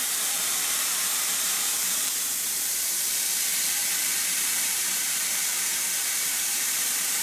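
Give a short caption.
Hypertherm plasma cutter on a CNC table, its arc cutting through 1-inch-thick steel plate: a loud, steady hiss.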